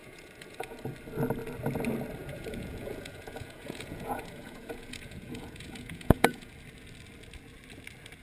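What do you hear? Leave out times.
Underwater sound picked up through a speargun-mounted camera housing: a faint steady water hiss with scattered sharp clicks and knocks, and a few short muffled rushing bursts.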